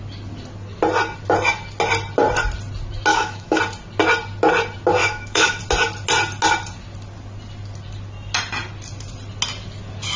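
Metal spoon beating eggs in a stainless-steel bowl: a run of rhythmic clinks against the bowl, about two or three a second, for some six seconds, then a few scattered taps near the end.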